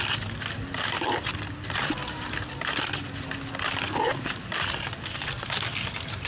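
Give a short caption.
Hands rubbing a wet chili marinade into the skin of a whole raw duck in a metal wok.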